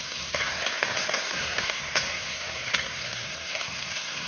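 Beef rib and flank pieces sizzling in hot oil as they go into a stainless steel pot to sear, with a steady frying hiss and a few sharp clicks of metal tongs against the pot.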